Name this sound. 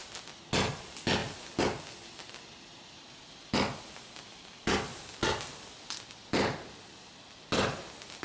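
firework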